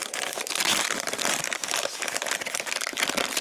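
Plastic trading-card pack wrapper crinkling and crackling as it is handled, dying away just before the end.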